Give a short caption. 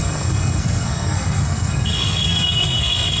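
Steady low outdoor rumble, like wind buffeting the microphone or distant traffic.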